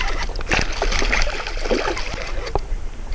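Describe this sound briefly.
Spinning reel being wound in against a small hooked pike, with scattered knocks of rod and reel handling and water sloshing around a rowboat.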